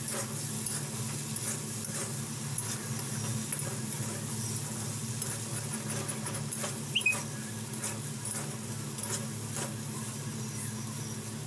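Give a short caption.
Okra and potato strips sizzling in oil in a metal pan while a steel spatula stirs and scrapes them.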